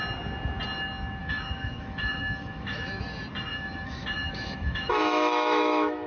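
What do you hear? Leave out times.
Amtrak ACS-64 electric locomotive arriving, its bell ringing steadily over the rumble of the train.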